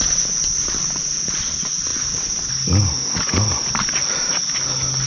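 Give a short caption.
Footsteps on a dirt forest trail under a steady, high-pitched insect drone.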